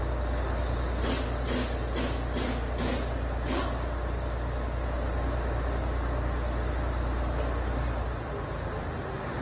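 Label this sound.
engine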